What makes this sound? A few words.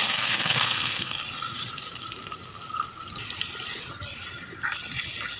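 water pouring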